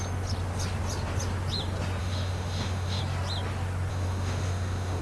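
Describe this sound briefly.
Small birds chirping.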